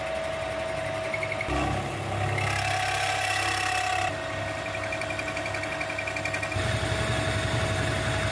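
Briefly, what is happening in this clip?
Drilling machine running with a steady motor whine as a large twist drill bores into an aluminium motorcycle cylinder head, the cutting growing louder and harsher in spells.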